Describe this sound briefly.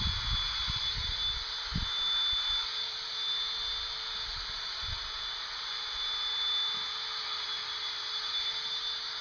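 Large electric horse body clippers running steadily with a high, even whine while their blades shear through the horse's coat.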